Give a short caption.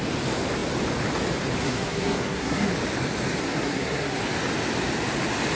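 Ocean surf.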